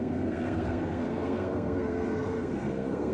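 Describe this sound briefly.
Several 500 cc kart cross buggies racing, their motorcycle engines revving up and down and overlapping one another.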